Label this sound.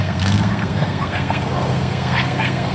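car engine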